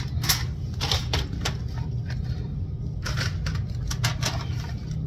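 Diced zucchini and squash pieces tumbling from a glass dish onto parchment paper. Irregular soft taps and paper rustles come in small clusters as a gloved hand spreads them, over a steady low hum.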